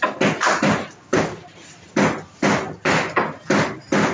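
Repeated hammer blows, about two a second, each sharp strike fading quickly.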